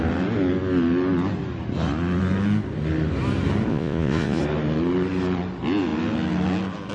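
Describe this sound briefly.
Several small motocross dirt bikes racing, their engines revving up and down through the gears and overlapping.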